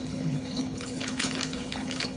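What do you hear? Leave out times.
Two people eating toasted sandwiches: faint chewing and mouth sounds with scattered small clicks, over a steady low hum.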